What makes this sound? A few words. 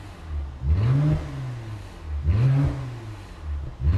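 car exhaust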